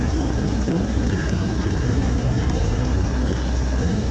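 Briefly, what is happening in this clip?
Cessna Grand Caravan's single Pratt & Whitney PT6A turboprop and propeller at takeoff power, heard from inside the cabin. It is a loud, steady drone with a strong low hum, running through the takeoff roll and into the climb.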